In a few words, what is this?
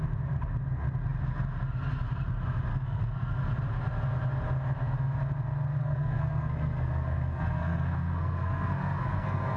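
race truck engine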